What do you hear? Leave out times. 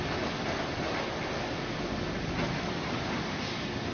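Billet induction heating furnace running: a constant high-pitched whine held on one pitch over a steady industrial din, with a fainter lower hum.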